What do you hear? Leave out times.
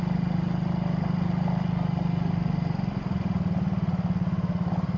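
A vehicle engine running steadily, a continuous low drone with street noise over it.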